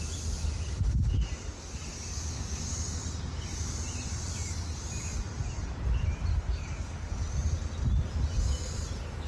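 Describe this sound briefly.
Outdoor ambience: faint bird chirps and short high hissing calls over a low rumble of wind and handling on a phone microphone, with a few dull thumps from the camera being moved.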